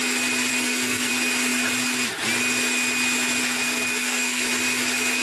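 Countertop blender motor running steadily, grinding dried onion pieces into onion powder. About two seconds in, its tone drops and stops for a moment, then the motor runs again.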